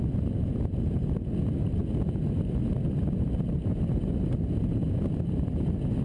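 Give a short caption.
Airflow rushing over a hang glider's keel-mounted camera in flight: a loud, steady, low wind rumble on the microphone.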